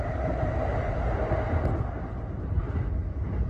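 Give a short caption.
JR East E231 series electric commuter train running along the line, heard from inside the leading car: a steady low rumble of wheels on rail.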